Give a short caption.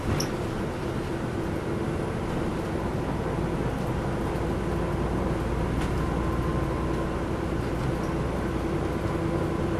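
Interior of a NABI transit bus under way: its Cummins ISL9 diesel engine and drivetrain run with a steady drone and a held whine, over road noise.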